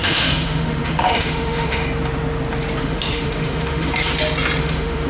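Loose metal parts and tools clinking and rattling in several short bursts, over a steady low mechanical hum.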